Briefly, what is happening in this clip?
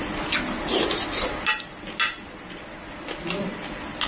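Metal fork and spoon clinking and scraping irregularly against a stainless-steel tray as noodles are scooped up. Crickets chirp steadily underneath.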